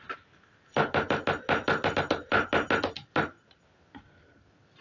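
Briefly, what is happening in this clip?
Small plastic toy kitchen pieces being handled and set down.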